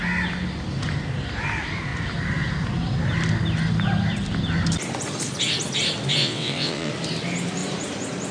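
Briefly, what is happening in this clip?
Many birds chirping and calling together, a dense chorus of short, high chirps.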